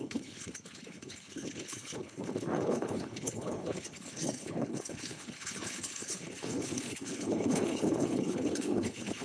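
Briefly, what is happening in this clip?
Hoofbeats of a pair of carriage horses on grass, with the rattle of the four-wheeled carriage they pull. The sound swells and fades several times as the turnout moves through the obstacles.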